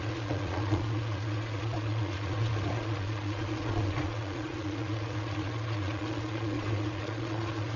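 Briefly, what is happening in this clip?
A steady low mechanical hum with a hiss over it, with a few soft knocks and clicks.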